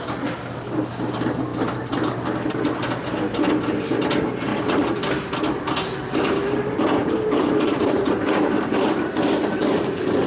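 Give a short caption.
Shopping cart being pushed across a store floor, its wheels rattling and clicking over a wavering hum; it sounds all raggy.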